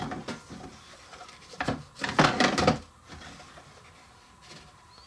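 Small baking pans and baked pieces being handled while moving them onto another tray: a few light knocks at the start, then about a second of scraping and clattering about two seconds in.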